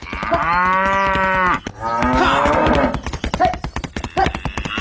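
Cattle mooing: one long moo of about a second and a half, then a shorter second moo, over a fast, steady run of clicks.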